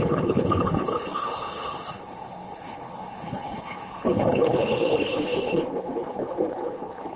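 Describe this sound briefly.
A scuba diver breathing underwater through a regulator.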